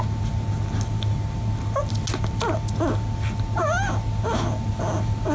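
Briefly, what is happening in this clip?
Five-day-old Labrador retriever puppies squeaking and whimpering faintly.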